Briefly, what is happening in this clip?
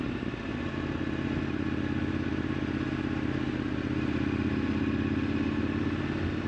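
Triumph Scrambler 1200 XC's parallel-twin engine running under way.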